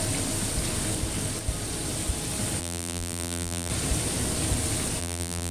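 Battered chicken pieces deep-frying in hot oil in a wok: a steady, loud sizzle with scattered small crackles.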